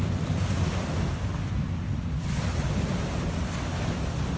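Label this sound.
lake waves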